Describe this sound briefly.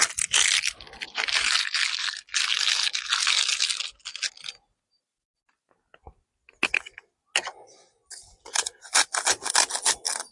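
Hand-held spice grinder being twisted over raw steaks.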